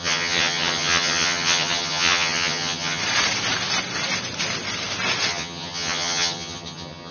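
Clear plastic bag crinkling and rustling in the hands as it is worked off a metal phone stand, going quieter near the end.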